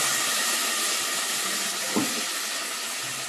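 Coconut milk poured from a can into a hot pot of fried onions and curry paste, hissing steadily and slowly fading as the pot cools. A single light knock about two seconds in.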